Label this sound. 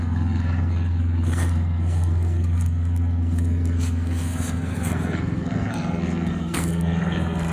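motor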